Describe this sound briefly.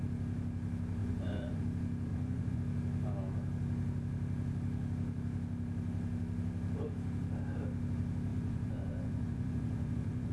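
A steady low hum runs throughout, with faint, indistinct voices now and then.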